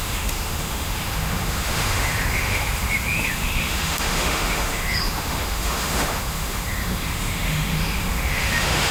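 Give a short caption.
Waves breaking and washing up a shingle beach.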